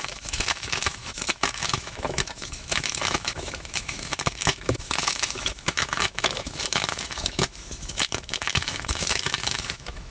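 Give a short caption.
Blocks of gym chalk (magnesium carbonate) being snapped and crushed by hand into chunks and powder: dense, unbroken crunching and crackling full of crisp snaps.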